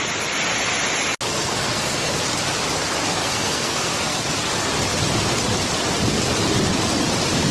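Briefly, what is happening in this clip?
Heavy rain pouring down in a thunderstorm.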